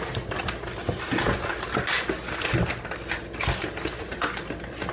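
Plastic action-figure packaging being handled and pulled apart: irregular rustling with scattered small clicks and taps of the plastic.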